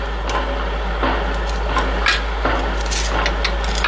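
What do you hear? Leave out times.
Bolt cutters snipping through chain-link fence wire.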